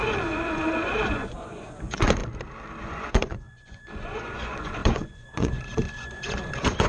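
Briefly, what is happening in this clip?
RC rock crawler's electric motor and geared drivetrain whining through an onboard camera microphone, with the whine starting and stopping as it drives and clicks and knocks as it climbs the course.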